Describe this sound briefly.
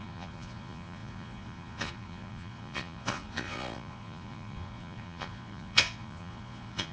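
Metal spoon stirring a coconut-milk stew in a coated frying pan.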